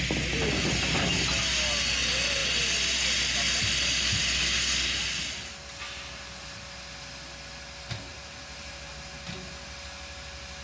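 Victorian Railways K-class steam locomotive K 163 standing and hissing steam loudly and steadily. About five and a half seconds in, the hiss drops away sharply, leaving a much quieter background with a few faint knocks.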